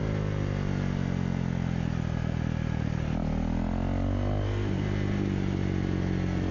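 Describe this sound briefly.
Husqvarna Vitpilen 401's single-cylinder engine pulling under way on board the bike. Its pitch climbs under throttle and falls back again, several times over, with a few sudden drops.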